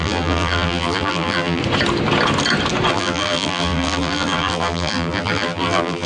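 Steel nut and washer being spun by hand onto a long threaded bolt of a bushing press tool, giving light, irregular metallic clicks and rattles, over a faint steady hum.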